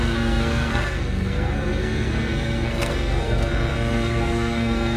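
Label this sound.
engine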